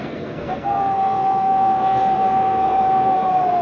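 A parade commander's long drawn-out shouted word of command: one high note, begun about a second in, held for about three seconds and falling in pitch as it ends, over steady background noise.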